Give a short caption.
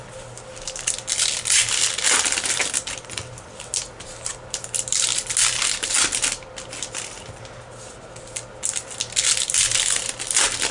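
Trading-card pack wrappers being torn open and crinkled and crushed in the hands.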